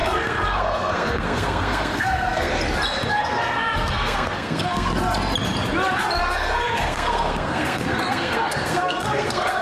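A basketball being dribbled on a hardwood gym floor during a game, under overlapping calls and chatter from players and spectators.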